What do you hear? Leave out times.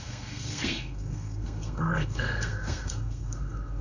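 Small clicks, taps and scrapes of hard plastic and carbon parts being handled as a screw and rear stabilizer plate are fitted to a Mini 4WD car chassis.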